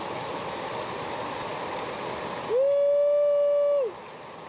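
Rushing water of river rapids. A little under three seconds in, a loud, steady, high tone cuts in for about a second and a half, gliding up at the start and down at the end, and the water sound drops away beneath it.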